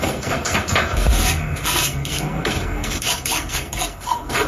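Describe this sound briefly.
Steel palette knife scraping and dabbing paint across stretched canvas: a faint run of short, irregular strokes.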